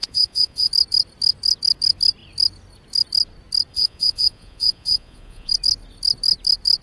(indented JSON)
{
  "title": "Meadow at the Tauber west of Werbach",
  "date": "2021-06-19 10:30:00",
  "description": "Crickets singing in a meadow. Recorded with an Olympus LS 12 Recorder using the built-in microphones. Recorder placed on the ground near a cricket-burrow with the microphones pointing skyward. In the background various motor noises as well as birds singing and Cyclists passing on the nearby bike-path.",
  "latitude": "49.67",
  "longitude": "9.63",
  "altitude": "170",
  "timezone": "Europe/Berlin"
}